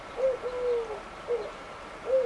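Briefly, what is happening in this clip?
A dove cooing: a three-note coo.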